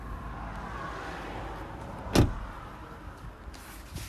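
A Skoda Citigo's door being shut: one solid thump about two and a half seconds in, after a steady low noise.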